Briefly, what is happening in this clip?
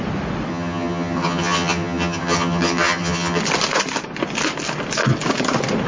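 Plastic gift packaging crinkling and tearing as it is opened by hand, among irregular clicks and taps of handling.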